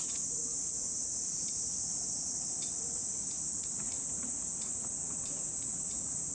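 A chorus of cicadas buzzing in a steady, high-pitched drone.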